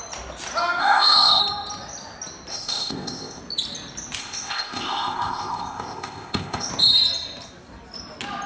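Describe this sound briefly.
Basketball being dribbled on a hardwood gym floor, with indistinct voices calling out in the echoing hall.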